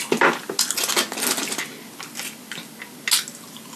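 Close-up chewing of fried chicken wings: an irregular string of short crunches and mouth smacks, the loudest about half a second in and another sharp one about three seconds in.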